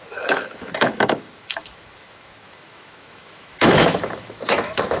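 Several sharp metal knocks, the loudest about four seconds in, as a new universal-joint bearing cap is driven into the driveshaft yoke.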